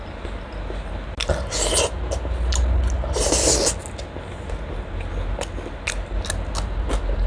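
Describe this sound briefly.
Close-miked eating of chicken curry by hand.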